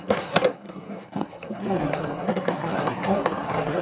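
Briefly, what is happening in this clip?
Black walnuts in their shells clattering against each other and the stainless steel sink in water as gloved hands scrub and swish them with a brush.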